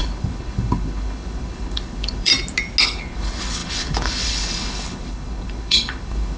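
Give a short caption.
Tableware clinking and knocking as food is dished up.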